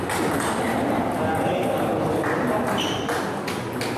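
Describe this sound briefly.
Table tennis rallies: the ball clicking sharply off the bats and bouncing on the table, many times, with people talking in the background.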